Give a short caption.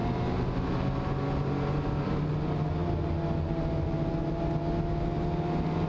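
Snowmobile engine idling steadily.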